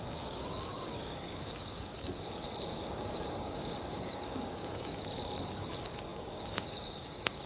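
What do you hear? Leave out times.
Winter ambience: a steady low rush of wind.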